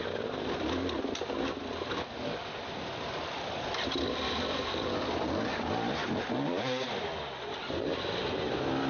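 Enduro dirt-bike engine revving hard in repeated bursts, pitch rising and falling, as the bike is worked up a staircase of rock steps under load. A few sharp knocks come in the first half.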